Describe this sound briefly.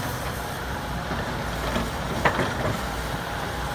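Caterpillar hydraulic excavator's diesel engine running steadily as it digs and loads soil, with a few sharp knocks from the bucket and arm.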